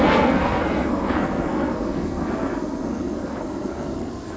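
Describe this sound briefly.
An aircraft flying over.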